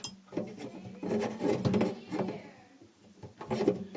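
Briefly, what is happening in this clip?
Close handling clatter of a Waste King garbage disposal's metal mounting ring and rubber gasket being fitted by hand: many short clicks, knocks and rubbing sounds, with voices in the background.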